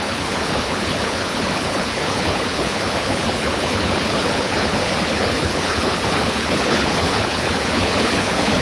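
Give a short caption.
Steady rushing water that grows slowly louder.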